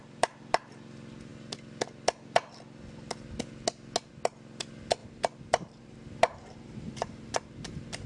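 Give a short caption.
Knife scraping the scales off a whole fish on a plastic-covered board.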